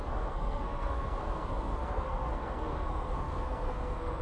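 Wind buffeting the microphone on a fat-tire electric bike ridden at about 28 mph: a steady low rumble, with a faint steady tone coming in near the end.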